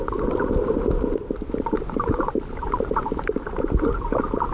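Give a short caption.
Muffled underwater sound heard through a camera held below the surface.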